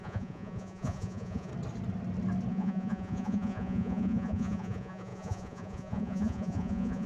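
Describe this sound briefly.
Scania K360IB coach under way: steady low drone of the engine and drivetrain with road noise, heard from the driver's cab. A faint whine rises and falls in pitch several times.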